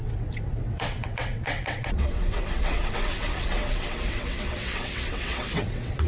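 A toothbrush clacking a few times against a plastic tub of soapy water, then its bristles scrubbing a wet trunk panel with a steady scratchy hiss.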